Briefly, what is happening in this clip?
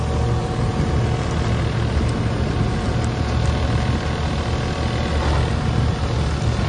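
New Holland 3630 tractor's diesel engine running steadily under load, driving a Jagatjit straw reaper through wheat stubble; the reaper itself runs quietly under the engine sound.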